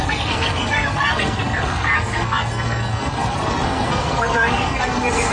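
Steady low rumble of a car idling, with a person's voice talking over it.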